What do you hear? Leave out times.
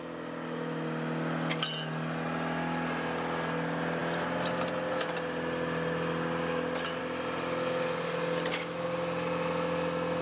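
Koehring 266 excavator's Detroit six-cylinder diesel engine running under load at high revs, with the hydraulic breaker hammer clattering against rock.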